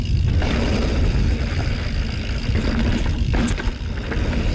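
Mountain bike rolling fast down a packed-dirt trail: wind rushing over the camera microphone and tyre noise on the dirt, with one sharp clack from the bike about three and a half seconds in.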